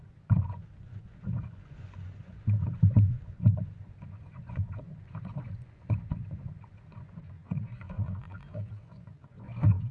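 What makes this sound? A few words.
kayak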